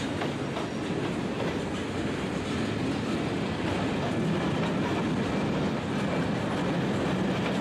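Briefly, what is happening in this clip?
Freight train cars (tank cars, a boxcar and covered hoppers) rolling past close by, a steady loud rolling noise with repeated clicks of wheels passing over rail joints.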